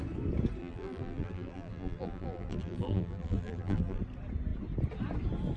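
Wind buffeting the microphone on a boat over open water, an uneven low rumble with scattered knocks, with indistinct voices mixed in.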